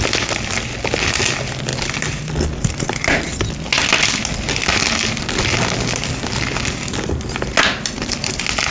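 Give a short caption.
Blocks of dyed gym chalk being crushed and crumbled by hand: a run of crisp cracks and crunches with powdery crumbling between.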